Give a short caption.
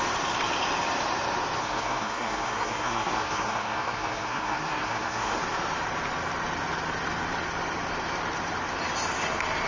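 Truck's diesel engine and tyre and road noise heard from inside the cab while driving on the freeway: a steady drone.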